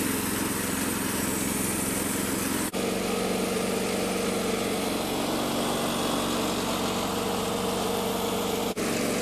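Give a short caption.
Woodland Mills HM-126 portable bandsaw mill running under load, its gasoline engine driving the band blade through a white oak cant in a steady cut.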